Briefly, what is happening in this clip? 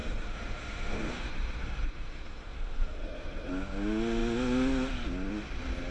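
Beta Xtrainer 300 two-stroke enduro bike engine under a rider's throttle, its pitch rising and falling again and again as it revs up and backs off.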